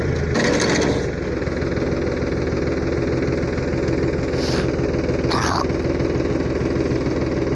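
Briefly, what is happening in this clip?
Tractor engine running steadily while its front-mounted crop-cutting machine cuts a standing crop.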